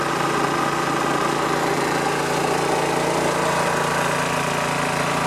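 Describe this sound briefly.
Honda single-cylinder engine of a Rol-Air gas air compressor running steadily at an even speed, driving the compressor pump. The unit is repaired from a no-start and in working order.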